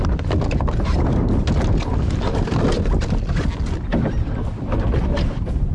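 Strong wind buffeting the microphone with a constant low rumble, under many irregular sharp taps and splashes of rain and water against the boat.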